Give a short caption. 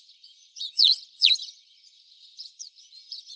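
Birds twittering, high and continuous.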